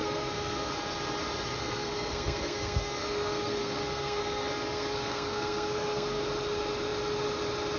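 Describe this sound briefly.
Foxconn cooling fan, capable of 3800 rpm, running in a PC case.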